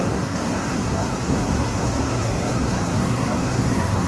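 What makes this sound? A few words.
train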